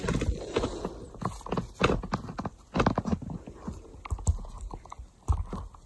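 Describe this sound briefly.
Hands handling the plastic dash trim and newly fitted screen.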